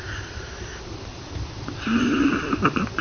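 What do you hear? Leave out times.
Small Pomeranian dog snoring quietly in its sleep, in uneven runs of raspy breaths.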